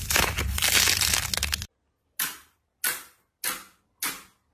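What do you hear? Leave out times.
Hands squeezing and pressing slime, clip after clip, with crackling and crunching.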